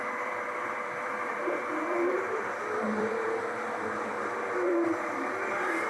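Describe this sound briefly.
Desktop CO2 laser running a job: a steady exhaust fan, with the stepper motors driving the laser head making hooting tones that rise and fall as the head traces a circle. The head moves through the cut without the beam cutting, because the beam attenuator is turned down.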